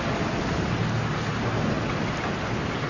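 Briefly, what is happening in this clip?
Steady rainfall, a dense even patter.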